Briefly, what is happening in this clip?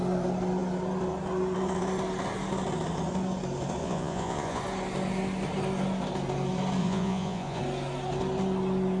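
Lawn mower engine running steadily under load, its pitch shifting slightly now and then.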